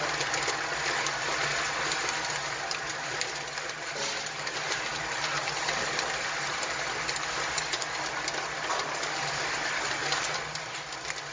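Rotating steel drum of a guided nut-roasting machine, its inner vanes turning a load of nuts that tumble and rattle continuously against the metal, over a steady low motor hum.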